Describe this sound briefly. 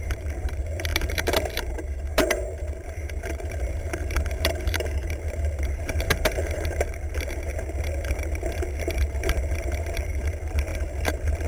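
Mountain bike rolling over a bumpy grass trail, picked up by a bike-mounted action camera: a steady low rumble of wind and vibration on the microphone.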